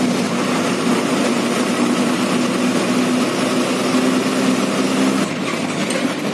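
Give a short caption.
Diesel engine of an MSRTC bus running, heard from inside the cabin over steady road noise.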